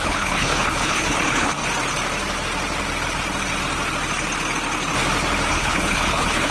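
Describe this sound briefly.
Heavy truck engine idling steadily.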